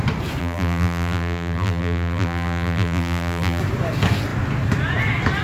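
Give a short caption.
Outdoor street ambience: a steady low rumble of traffic with distant, indistinct voices and a few sharp knocks.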